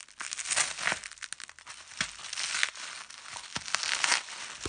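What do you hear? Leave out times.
Crinkled plastic packaging crinkling and rustling in irregular waves as it is handled by hand.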